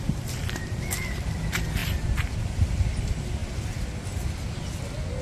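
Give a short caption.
Outdoor ambience: a steady low rumble with scattered faint clicks and a few short high chirps.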